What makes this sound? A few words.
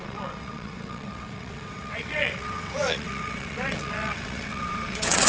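back-up alarm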